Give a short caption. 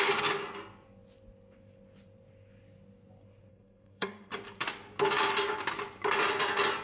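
Whole almonds clattering and rattling as they are tipped into a Philips air fryer basket.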